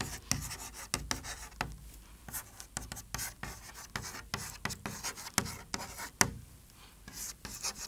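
Chalk writing on a chalkboard: a quick, uneven run of taps and scratchy strokes as words are written, with one sharper tap about six seconds in.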